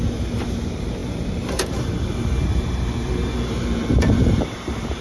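York 460-volt heat pump condenser unit being switched on after new fuses: a sharp click about two seconds in, then a loud low thump about four seconds in as it starts, over a steady low rumble. It comes on okay without blowing the fuses.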